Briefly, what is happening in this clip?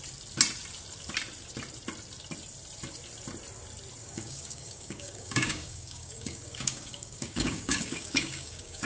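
Popcorn kernels popping in an electric hot pot under a glass lid.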